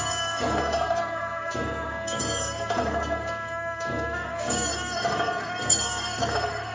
Mang gi Rimdro(puja), Dho Jaga Lama, Phaduna DSP center, Choki Yoezer, M-5